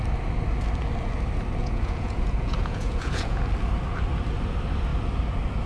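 Paper folder burning in a metal butt can, with a few sharp crackles over a steady low rumble.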